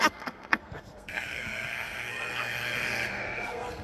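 Scoreboard buzzer in an indoor soccer dome sounding one steady blast of about two seconds, the horn that ends the game. Just before it there is a loud shout.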